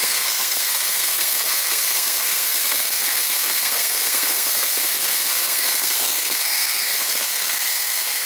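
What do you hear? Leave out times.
Homemade corn grinder built from a pressure cooker running steadily with a loud, even noise while grinding dried corn kernels.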